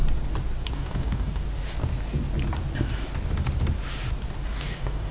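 Computer keyboard keystrokes at an irregular pace: cursor keys and backspace tapped while editing a line of text, over a faint steady low hum.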